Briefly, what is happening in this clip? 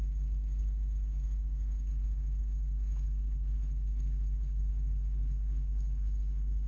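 Steady low electrical mains hum with a ladder of evenly spaced overtones, and a faint high-pitched whine above it.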